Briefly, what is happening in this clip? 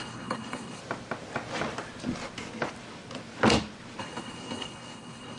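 A plastic ride-on toy car (Little Tikes Cozy Coupe style) being pushed and steered across the floor.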